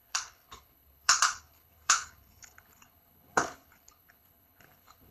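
The plastic film over a diamond painting canvas crinkles as it is handled, in about five short crackles with fainter ticks between.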